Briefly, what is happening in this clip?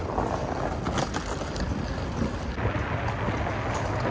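City street traffic, with cars and a lorry passing, under a low rumble of wind buffeting the microphone.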